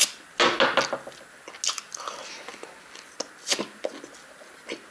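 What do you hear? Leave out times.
Close-up chewing and mouth sounds of someone eating a soft baked fish pie: irregular wet smacks and soft crunches.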